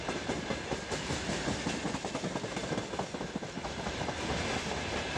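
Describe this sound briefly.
A long freight train of open-top wagons rolling past at close range. The wheels give a steady rattle and clatter over the rails.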